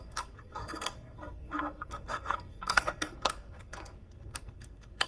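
Irregular small clicks and taps of metal and plastic parts as a needle positioner's bracket is pushed and wedged into place on an industrial sewing machine.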